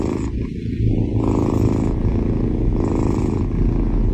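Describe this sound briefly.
Domestic cat purring steadily.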